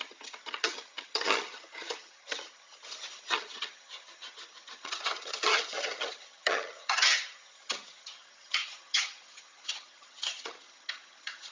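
Utility knife blade slicing through the thin wall of a white plastic jug, an irregular run of short crackling, scraping strokes as the blade is worked along the cut line and the plastic flexes.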